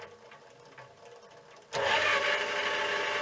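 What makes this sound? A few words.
lathe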